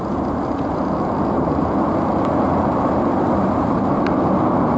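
A vehicle's steady rumble, growing slowly louder.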